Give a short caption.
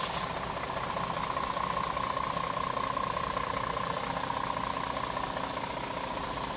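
Scania R410 tractor unit's 13-litre inline-six diesel idling steadily.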